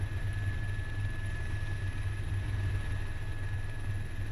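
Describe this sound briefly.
Helicopter rotor and turbine running steadily, heard from aboard at the open cabin door.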